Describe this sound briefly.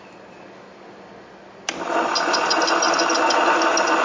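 Coil-winding machine running steadily while it winds magnet wire onto a subwoofer voice-coil former, laying the first layer of an in-out coil.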